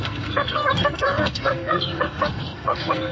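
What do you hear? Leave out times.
A flock of white broiler chickens clucking: many short calls overlap throughout.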